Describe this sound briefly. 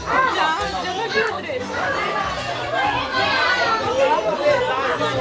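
Several people talking at once, adults' and children's voices overlapping in lively chatter.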